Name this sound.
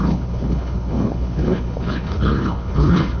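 puppy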